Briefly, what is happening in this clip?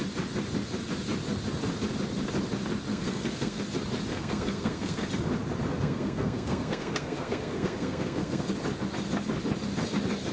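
Steam-hauled passenger train running along the line behind BR Standard Class 4 2-6-4T tank locomotive 80080, heard from an open carriage window just behind the engine: steady running noise of wheels on the track.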